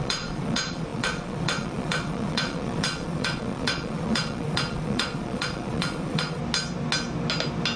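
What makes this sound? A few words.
hammer on anvil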